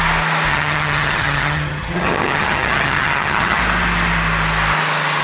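Infiniti G37's 3.7-litre VQ V6 running at a steady cruise, with a droning engine note over loud road and wind noise. The note dips and climbs back briefly about one and a half seconds in.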